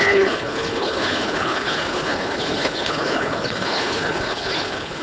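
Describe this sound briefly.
Cattle mooing.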